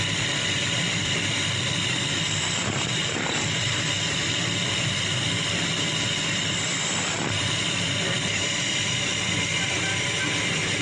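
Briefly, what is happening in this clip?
Motor-driven wood lathe running steadily, a hand chisel cutting into a spinning wooden disc and throwing off shavings.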